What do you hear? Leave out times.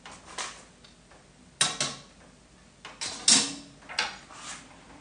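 Dovre 640CBJ cast-iron wood stove being worked: a series of light knocks and metallic clinks at the open firebox.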